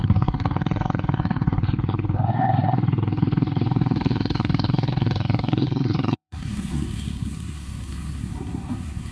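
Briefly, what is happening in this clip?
Small scooter engine running steadily under way on a rough dirt track, with a fast even beat.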